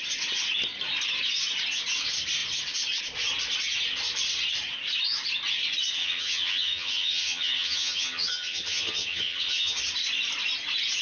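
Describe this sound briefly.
Budgerigar chick's begging calls while it is hand-fed from a spoon: continuous, rapid chirping.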